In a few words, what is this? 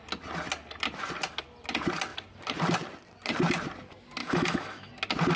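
engine cylinder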